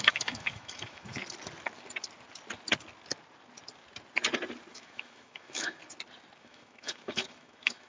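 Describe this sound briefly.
Mountain bike rattling and clattering as it is ridden over rough, rocky trail, with many sharp knocks and jangles from the frame, chain and parts.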